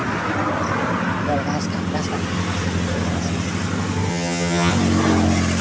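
A road vehicle's engine passing, its steady hum growing louder to a peak about five seconds in and then fading.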